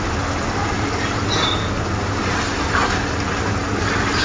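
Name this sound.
stirring food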